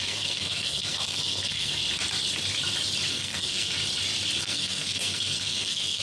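Battered squid rings deep-frying in a wok of hot oil: a steady sizzle with a few sharp pops.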